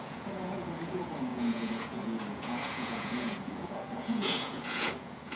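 Ramen noodles being slurped, about five separate slurps, the longest about a second long near the middle, over a steady background of restaurant chatter.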